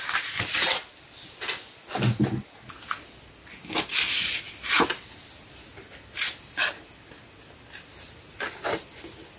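Cardstock folio and a metal Crop-A-Dile hole punch being handled: paper rustling and a few short, light clicks.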